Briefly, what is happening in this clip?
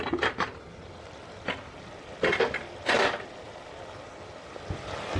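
Metal clinks and knocks of a pressure cooker lid being opened and lifted off the pot.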